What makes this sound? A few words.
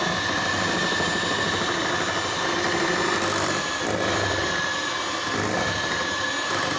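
hand mixer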